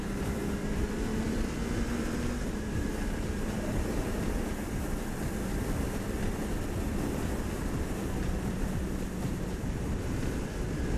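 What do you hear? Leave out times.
Honda CB1000R's inline-four engine pulling at road speed.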